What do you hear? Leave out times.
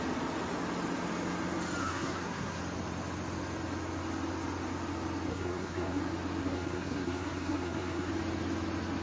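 Diesel-engine-driven disc wood chipper running steadily under power, a constant low drone from the engine and disc.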